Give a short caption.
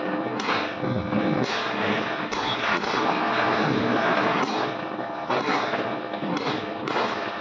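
Diwali fireworks going off.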